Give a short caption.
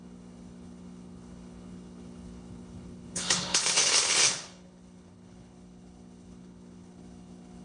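Welder tacking 16-gauge steel onto a frame rail, its arc crackling in bursts.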